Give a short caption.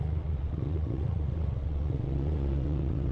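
Motorcycle engine running while riding, its pitch rising and falling as the speed changes, over a steady rushing noise.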